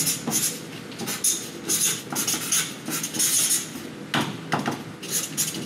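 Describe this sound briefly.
Marker pen writing on paper taped to a wall: short scratching, squeaking strokes in bursts as the letters are drawn.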